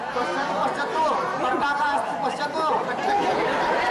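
Many voices talking at once: loud, overlapping chatter with no single voice standing out.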